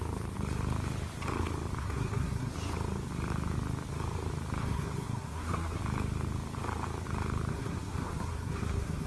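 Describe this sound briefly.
Munchkin cat purring steadily, a continuous low rumble without a break, content as its head is stroked.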